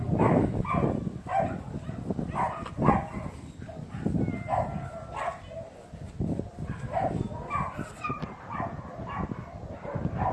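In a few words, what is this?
dog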